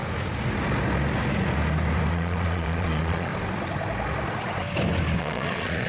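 Heavy diesel engines of a crawler bulldozer and a tipper truck running under load, a steady low hum whose note shifts about halfway through. A sharp knock comes near the end.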